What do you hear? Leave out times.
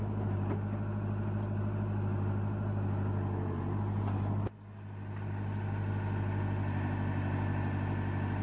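1998 JCB 214E Series 3 backhoe's diesel engine running steadily while the backhoe boom and bucket are worked.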